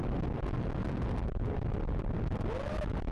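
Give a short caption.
Wind blasting the microphone over the rumble of the California Screamin' steel roller coaster train running along its track, loud enough to overload the recording.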